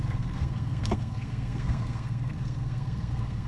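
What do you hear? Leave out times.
Boat's Mercury outboard motor running steadily, a deep even drone.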